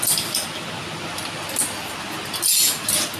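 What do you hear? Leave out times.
Bangles on a wrist clinking faintly while hands work a rolled puri with its filling on a wooden board.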